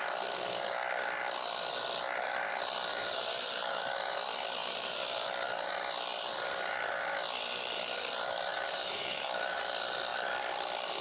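Battery-powered tea harvesting machine running steadily while cutting tea, its pitch rising and falling every second or so.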